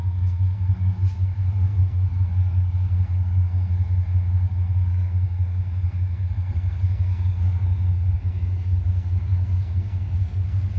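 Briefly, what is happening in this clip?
Freight train's diesel locomotives passing close by with a loud, steady low rumble.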